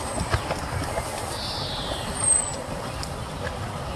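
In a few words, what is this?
horse hooves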